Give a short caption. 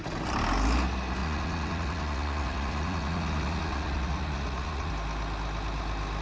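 John Deere 4250 tractor's turbocharged six-cylinder diesel engine running steadily.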